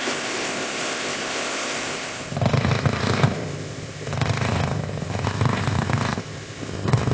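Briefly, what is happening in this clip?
Shallow stream rushing over rocks.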